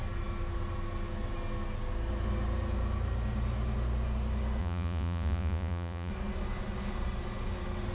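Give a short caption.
LGMG CMT96 off-highway mining dump truck driving, heard from inside the cab.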